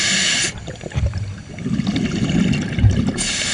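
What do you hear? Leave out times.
Scuba diver breathing through a regulator underwater.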